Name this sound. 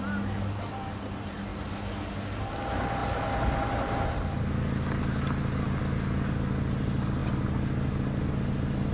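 car engine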